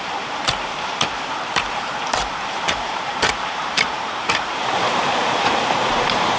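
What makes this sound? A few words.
chopping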